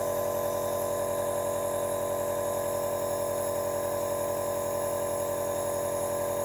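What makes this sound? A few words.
nebulizer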